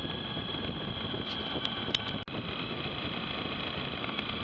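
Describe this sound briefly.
Motorcycle running at a steady cruising speed of about 60 km/h, its engine mixed with wind and road noise on the onboard camera.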